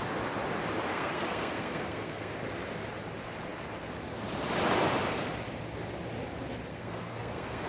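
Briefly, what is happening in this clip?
Sea waves breaking on the shore over a constant wash of surf.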